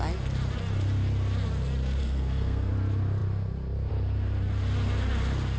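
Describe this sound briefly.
Steady low buzzing hum that swells and dips slightly without changing pitch.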